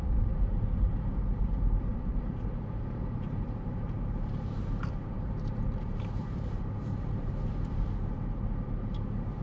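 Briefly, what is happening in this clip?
Steady low rumble of a car's engine and road noise inside the cabin of a car waiting in a slow queue, with a few faint clicks.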